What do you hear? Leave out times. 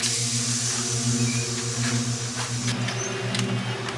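City bus engine idling at a stop with a steady, evenly pulsing hum.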